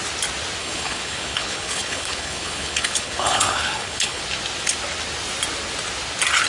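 Scattered light clicks and clinks of a ladle and chopsticks against the cauldron and cups as seafood ramen is served and eaten, with a couple of short noodle slurps, over a steady low hum.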